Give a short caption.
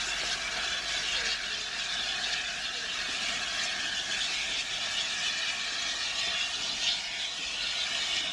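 Gresley A4 steam locomotive moving slowly with its train, with a steady loud hiss of steam.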